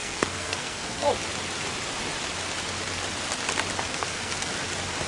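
Steady rushing background noise on a camcorder recording made in woods. A short vocal sound comes about half a second in, and a few handling knocks come near three and a half seconds in as the camera is shaken.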